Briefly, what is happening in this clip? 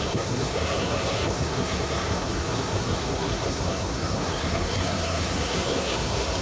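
Boat engine running steadily under a constant hiss of wind and water.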